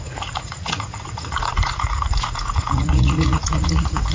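Stirring a drink in a plastic cup: many light, quick clicks and scrapes. A low hum comes in about three seconds in.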